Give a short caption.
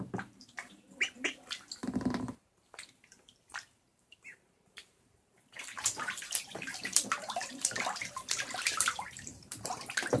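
Magpie ducklings splashing and paddling in shallow bathtub water.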